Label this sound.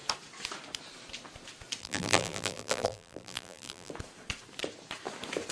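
door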